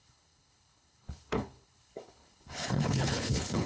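Things being handled and knocked about in a small garage: two sharp thuds a quarter second apart, then about a second of rough scraping noise ending in another thud.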